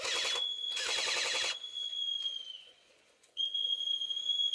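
Airsoft AK-74M replica firing two short full-auto bursts close to the microphone. A long, high whistle blast sounds over the bursts, and a second long whistle blast starts about three and a half seconds in.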